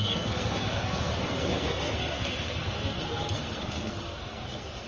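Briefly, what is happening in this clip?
Steady low rumble of outdoor street noise.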